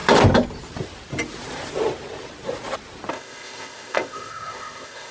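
Metal-framed sofa bed being folded up: a loud clunk and scrape of the frame near the start, then a few lighter knocks as cushions and bedding are set on it.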